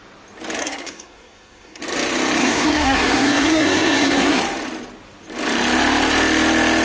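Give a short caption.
Industrial woven-sack stitching machine running in bursts as it sews a woven sack.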